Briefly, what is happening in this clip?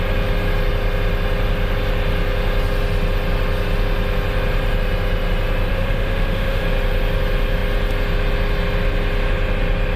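A boat's engine running at a steady speed, a constant drone with an unchanging hum.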